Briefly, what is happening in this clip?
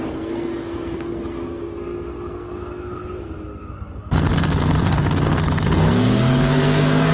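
Drag-racing car engines in a series of separate runs, each revving and accelerating hard, the pitch climbing and falling back at gear changes.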